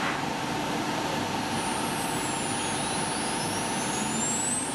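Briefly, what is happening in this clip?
CNC router's 9 kW spindle running as it mills grooves into a wooden board: a steady whine over the noise of the cutting.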